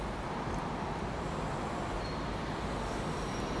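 Steady background rumble and hiss with no distinct events.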